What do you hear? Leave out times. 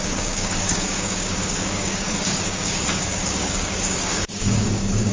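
Steady background hiss.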